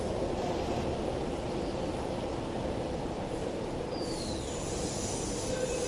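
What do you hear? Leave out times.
MTR Tuen Ma Line electric trains running through the station behind platform screen doors: a steady rumble of wheels and motors.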